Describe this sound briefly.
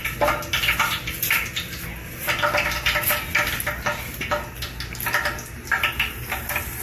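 Kitchen clatter: dishes and utensils clinking and knocking many times, with water running.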